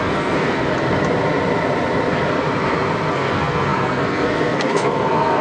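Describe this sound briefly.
R62A subway car running on elevated track.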